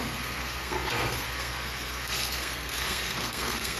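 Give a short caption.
Stick welding with 7018 rods on steel: the arc's steady hiss while a bead is laid.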